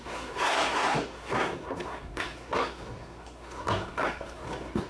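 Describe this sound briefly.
Laminate planks being handled and pressed into their drop-and-lock joints over plastic dimpled underlayment: an irregular run of wooden knocks, clicks and short scrapes.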